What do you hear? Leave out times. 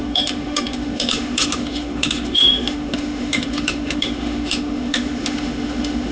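Irregular light clicks and taps of a bowl and utensil against a stainless steel pot while thick yogurt is poured and scraped in, over a steady low hum.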